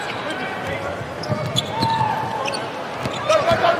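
A basketball being dribbled on a hardwood court, a scattering of short bounces, with faint voices in the arena.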